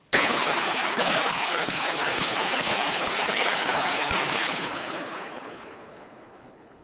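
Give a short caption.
Several M16/M4 rifles firing 5.56 mm rounds.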